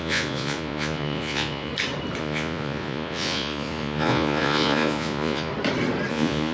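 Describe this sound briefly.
Crisp fried puri shells crackling and snapping in a rapid series of sharp clicks as they are poked open by hand, with a metal spoon clinking against a steel bowl.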